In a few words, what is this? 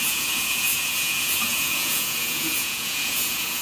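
sawmill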